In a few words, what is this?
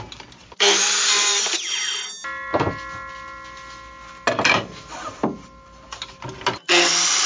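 miter saw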